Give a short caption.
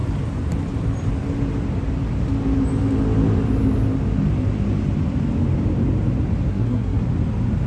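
Busy city road traffic: car and bus engines running and tyres on the road in a steady rumble.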